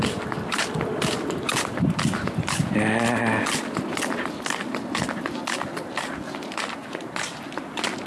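Footsteps walking on a gritty terrace path, heard as irregular short scuffs and clicks along with phone handling noise. A brief voice sound of under a second comes about three seconds in.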